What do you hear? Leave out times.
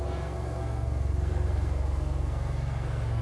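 A low, steady rumble that swells and eases a few times.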